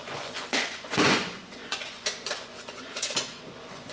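Small screwdriver clicking against a hard plastic toy robot while screws in its head are worked: one sharp click about a second in, then scattered lighter ticks.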